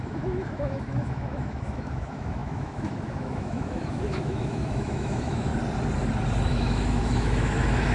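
An articulated city bus driving past close by: a low engine rumble amid road traffic noise, growing louder over the second half.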